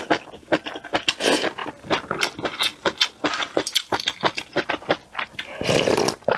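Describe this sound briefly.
A person slurping hot potato-starch noodles (tudou fen) from spicy soup and chewing, with several long wet slurps between stretches of smacking, clicking mouth sounds.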